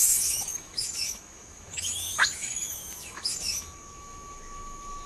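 Rhesus macaques giving shrill, wavering screams in four short bursts over the steady high buzz of crickets. A faint steady tone comes in about three and a half seconds in.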